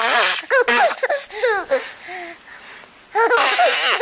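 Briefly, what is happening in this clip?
A baby laughing.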